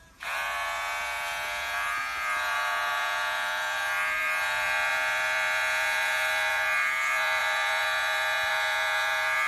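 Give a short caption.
Electric pet hair clipper running steadily as it is drawn over a cat's fur.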